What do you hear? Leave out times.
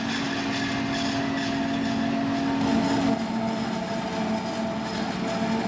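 John Deere 7450i self-propelled forage harvester chopping maize, with a John Deere 7250R tractor and silage trailer running alongside.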